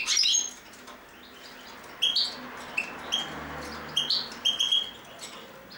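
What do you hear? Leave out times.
European goldfinch singing.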